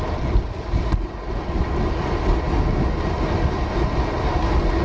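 Steady wind rush and rumble on the microphone of a camera mounted on a moving bicycle's handlebars, mixed with tyre noise on asphalt.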